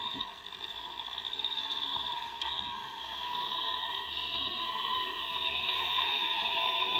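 TAFE 5900 DI tractor's diesel engine running steadily under load as it pulls a tillage implement through the field.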